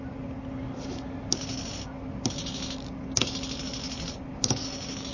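Small RC hobby servo humming steadily, with four short bursts of high-pitched whirring, each starting with a click, as it steps slowly to a new position at a turned-down speed setting.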